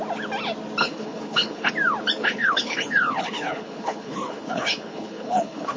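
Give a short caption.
Munchkin cat eating a churu lick treat, giving many short, high squeaky whines that slide down in pitch, in quick runs, among small wet licking clicks.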